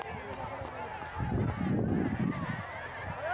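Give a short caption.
Several people shouting and calling out at a distance, their voices overlapping.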